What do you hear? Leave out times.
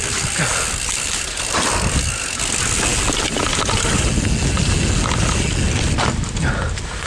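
Mountain bike riding a rough dirt trail: a steady low rumble from the tyres and wind on the microphone, with the bike rattling, clicking and knocking over bumps throughout.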